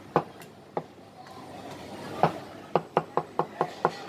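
Chinese cleaver chopping cooked beef on a white plastic cutting board. There are three separate chops, then a quick run of about seven chops in under two seconds near the end.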